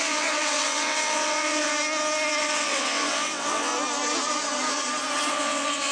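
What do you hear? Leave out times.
Several radio-controlled gas catamaran racing boats running their small two-stroke engines flat out, their buzzing engine whines overlapping and drifting up and down in pitch as the boats race the straights and turns of the course.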